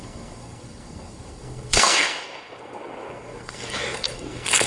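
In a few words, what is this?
rifle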